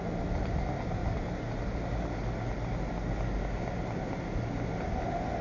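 Steady low background rumble with a faint, thin steady tone in the second half.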